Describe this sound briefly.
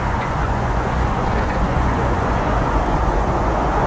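Distant jet noise from a formation of Kawasaki T-4 twin-turbofan trainers climbing overhead: a steady, even rumble with no distinct changes.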